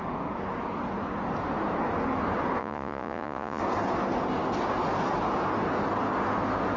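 Steady outdoor background noise, with a faint swish and splash about three and a half to four and a half seconds in as a thrown cast net lands on the water.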